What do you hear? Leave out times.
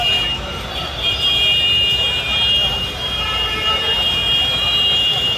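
Busy street outside a cinema.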